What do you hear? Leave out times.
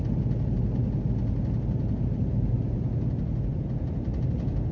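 Steady engine drone and road rumble inside a truck's cab while driving at road speed.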